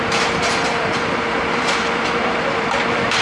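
Steady engine drone with a held low hum, over which come several sharp knocks at uneven intervals. The sound cuts off abruptly near the end.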